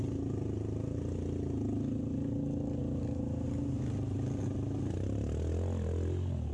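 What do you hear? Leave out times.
Snorkeled ATV engine running under load as it wades through deep muddy water.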